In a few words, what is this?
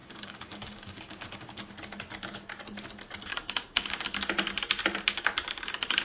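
computer keyboard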